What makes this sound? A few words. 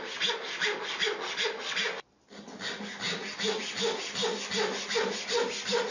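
hand saw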